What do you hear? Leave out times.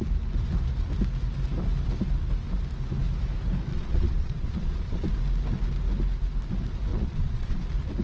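Heavy rain drumming on a moving car's windshield and roof, a dense steady patter over a deep rumble of tyres on the wet road.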